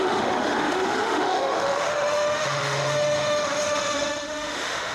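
Ice hockey arena crowd noise, with a steady horn sounding for about two seconds a little past the middle.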